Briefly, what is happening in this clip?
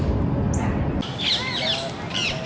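Outdoor ambience of wild birds calling over a steady low rumble.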